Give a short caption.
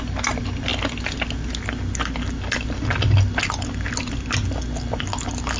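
Close-miked eating sounds of spicy tteokbokki, chewy rice cakes in thick sauce: wet chewing with many short clicks and smacks from the mouth.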